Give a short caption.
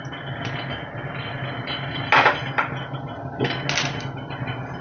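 Scattered sharp clicks and taps of a wok and kitchen utensils being handled while cooking oil heats in the pan, over a low steady hum.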